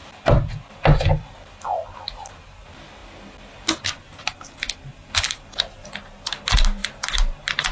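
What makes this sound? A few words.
simmering food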